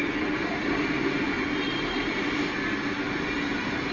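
Played-back noise: a steady rumble with thin high squealing tones above it, like rail transport. It runs on without a break.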